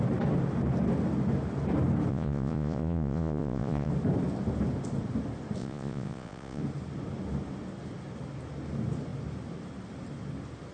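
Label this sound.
thunder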